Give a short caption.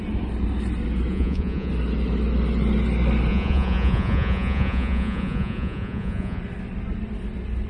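Diesel-hauled Kushiro Shitsugen Norokko train standing at the platform with its engine idling.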